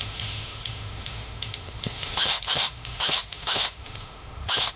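Airsoft replica rifle firing five single shots, short sharp cracks spaced about half a second to a second apart, after a run of faint clicks.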